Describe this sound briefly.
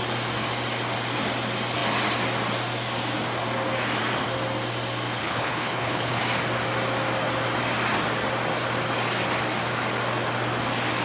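Canister vacuum cleaner running steadily with a pet-grooming brush on its hose.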